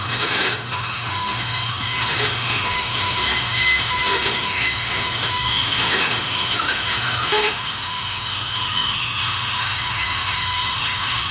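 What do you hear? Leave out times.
Axle step feeder machine running, with a steady hum made of several held tones.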